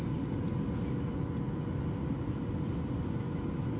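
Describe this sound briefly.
Cabin noise of a Boeing 737 MAX 8 in cruise-like flight: the steady, deep rush of airflow and the CFM LEAP-1B engines, with a faint steady hum on top, unchanging throughout.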